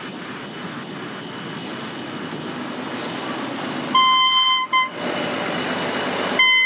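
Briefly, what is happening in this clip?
Freight train of flat wagons rolling past, with two blasts of a BDZ Cargo diesel locomotive's horn.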